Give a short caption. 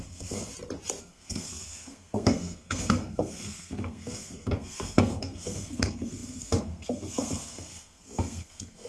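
A wooden spoon scraping and knocking against a metal pot in quick, irregular strokes, stirring roasted sesame seeds into melted jaggery into a thick, gritty mixture.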